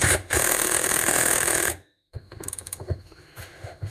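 Cordless impact driver hammering on a chainsaw's clutch nut, a short burst and then a longer one of about a second and a half; the nut is stuck fast and does not come loose. After a break there are fainter clicks and clinks of a socket wrench on the metal.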